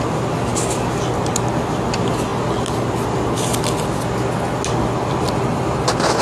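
Scissors snipping a plastic drinking straw into short pieces, with the pieces set down on a tabletop: a few faint, sharp clicks spread over a steady low hiss, the clearest about four and a half seconds in.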